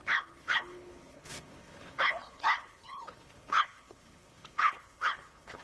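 A dog barking repeatedly in short, sharp barks, several of them in quick pairs.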